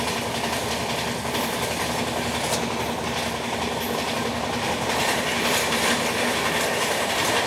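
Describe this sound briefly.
Track noise of an LHB passenger coach running at speed, heard from a window seat: a steady rushing rumble of steel wheels on rail, dense with rapid clicks.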